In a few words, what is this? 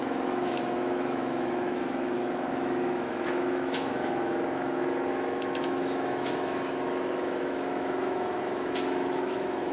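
ship horn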